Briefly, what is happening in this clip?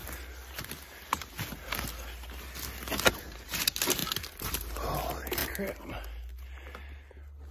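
Footsteps and brush crackling as a man hikes through forest undergrowth, with heavy breathing.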